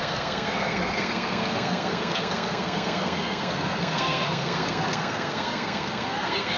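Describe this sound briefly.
Crowd noise: many overlapping voices over a steady din.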